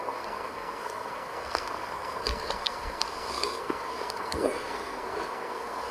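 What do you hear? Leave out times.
Intermittent slurps of creek water being sucked through a LifeStraw personal water filter straw, over a steady background hiss with a faint constant tone.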